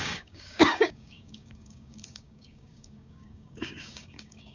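Two short, sharp puffs of breath blown onto fire-roasted dried fish in the first second, blowing off the ash. Faint crackling follows as the brittle fish is broken apart by hand.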